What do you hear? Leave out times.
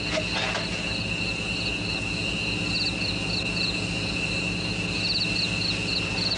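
Insects calling: one steady high trill.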